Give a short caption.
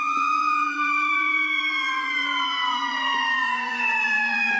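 Several emergency-vehicle sirens on ambulances and fire trucks sounding together, overlapping wails rising and falling with fast yelping warbles cutting in at times.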